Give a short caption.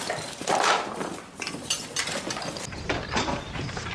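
Irregular clattering, clinking and rustling of objects being rummaged through in a wooden chest.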